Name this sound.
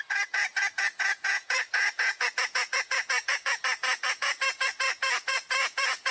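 junglefowl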